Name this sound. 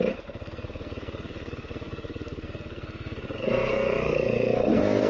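dirt bike engine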